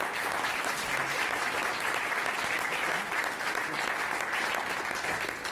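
Audience applauding, a dense steady clatter of clapping that dies away near the end.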